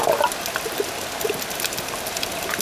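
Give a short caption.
Underwater ambience picked up by a camera below the surface: a steady hiss full of scattered sharp clicks and crackles.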